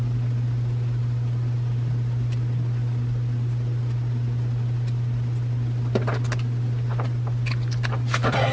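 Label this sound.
packaging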